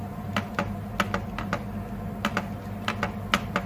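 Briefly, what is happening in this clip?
Buttons of a Casio scientific calculator being pressed: a string of about fifteen short, irregular clicks as a calculation is keyed in.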